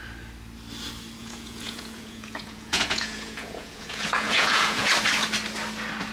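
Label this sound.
dog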